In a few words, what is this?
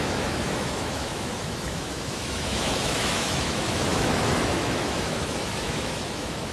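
wind and waves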